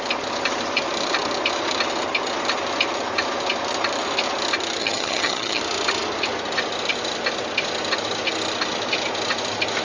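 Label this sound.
turn signal flasher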